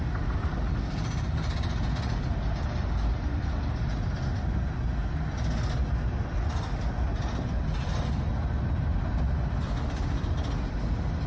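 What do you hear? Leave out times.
CSX freight train of hopper cars rolling past, a steady low rumble of wheels on rail.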